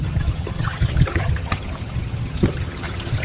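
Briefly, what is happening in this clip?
Paddles dipping and dripping in calm river water, with small splashes and trickles, over a low rumble of wind on the microphone.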